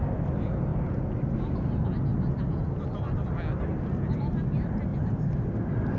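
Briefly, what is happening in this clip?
Distant jet engines of two Boeing 737 airliners at takeoff power during their takeoff rolls, a steady low rumble that eases slightly.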